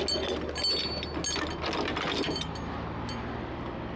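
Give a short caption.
Ratchet chain binder being cranked to release a tie-down chain.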